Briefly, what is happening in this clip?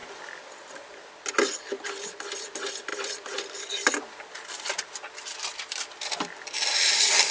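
A diamond sharpening bar scraping along a steel knife blade clamped in a sharpening jig, a busy run of quick gritty strokes and small metallic clicks.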